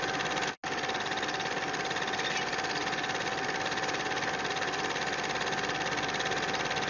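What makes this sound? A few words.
film projector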